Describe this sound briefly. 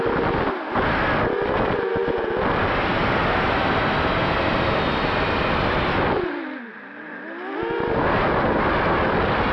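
Racing quadcopter's four Sunnysky 2204 brushless motors and propellers whining, heard through the onboard camera, the pitch rising and falling with the throttle over a loud rush of wind noise.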